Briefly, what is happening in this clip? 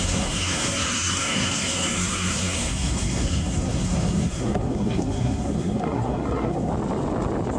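A boat engine droning steadily over heavy rushing wind and water in choppy seas.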